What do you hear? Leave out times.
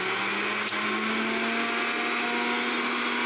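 Qcen electric juicer's motor running while juicing carrots.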